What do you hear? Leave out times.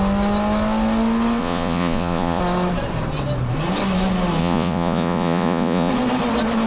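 Citroën Saxo rally car's engine heard from the cockpit, held high in the revs, its pitch dropping sharply and climbing back several times as it lifts off and pulls again through the bends.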